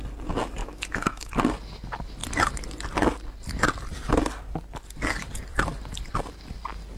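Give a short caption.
Close-miked crunching of powdery shaved ice as it is scooped and chewed.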